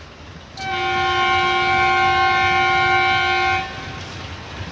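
Indian Railways locomotive horn sounding one steady blast of about three seconds, several notes at once, starting about a second in and stopping sharply. It is the warning blast given as the train gets ready to pull out.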